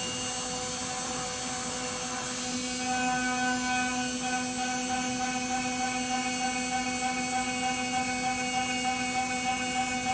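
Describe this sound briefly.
Steady machine hum and whine, several steady tones at once.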